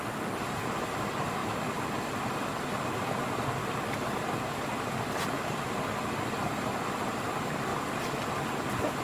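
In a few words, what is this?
running water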